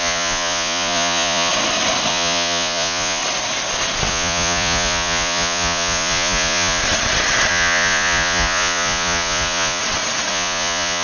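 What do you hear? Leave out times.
A band sawmill running steadily, its blade sawing lengthwise through a long rambutan log.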